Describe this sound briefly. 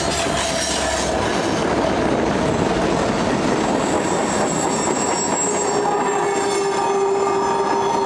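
CSX freight train passing close by.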